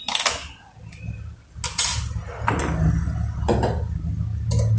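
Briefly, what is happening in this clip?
A few sharp clicks and light knocks of small hard objects being handled, over a low steady hum.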